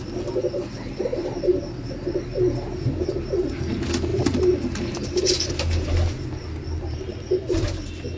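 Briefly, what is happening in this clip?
Domestic pigeons cooing: a steady run of low, repeated coos throughout.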